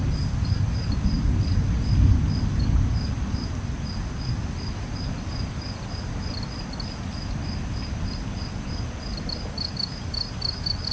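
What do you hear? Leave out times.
Crickets chirping steadily in rapid, even pulses.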